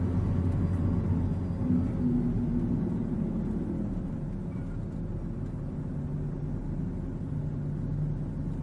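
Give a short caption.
Mitsubishi Fuso Aero Star (PKG-MP35UP) city bus heard from inside the cabin, its diesel engine running.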